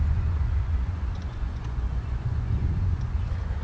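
Low, uneven background rumble with a couple of faint ticks.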